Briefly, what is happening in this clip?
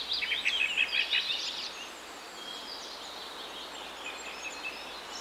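Several songbirds singing at once.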